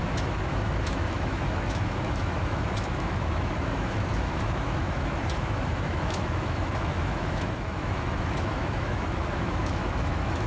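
Steady airliner cabin noise in flight, a constant low rumble with hiss above it. Scattered light clicks and taps come from a spoon and aluminium foil trays being handled.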